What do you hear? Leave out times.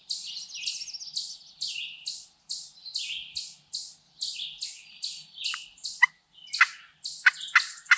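Hen-turkey yelps from a hunter's hand-held friction call (pot call and striker).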